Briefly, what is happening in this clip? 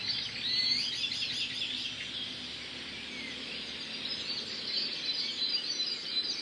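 Many small birds chirping and trilling at once in a dense, continuous chorus, with rapid repeated notes.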